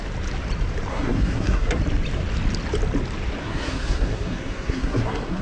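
Wind rumbling on the microphone over water lapping at the hull of a small boat: a steady low noise with a few faint ticks.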